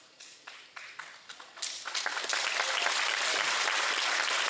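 Audience applauding: a few scattered claps that swell into full, dense applause about two seconds in.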